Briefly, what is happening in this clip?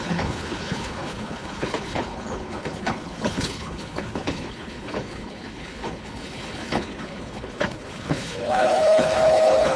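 Passenger coaches rolling slowly past, their wheels clacking irregularly over rail joints and a grade crossing.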